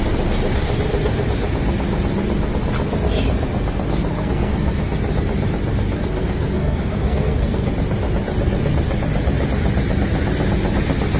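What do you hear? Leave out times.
A heavy diesel truck engine idling steadily with a low hum.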